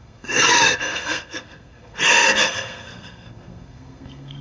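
A woman crying: two loud, gasping sobs about a second and a half apart, each with a short voiced catch, followed by a few smaller shaky breaths.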